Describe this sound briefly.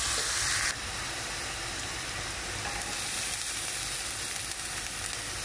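Diced onion frying in ghee in a frying pan, sizzling steadily.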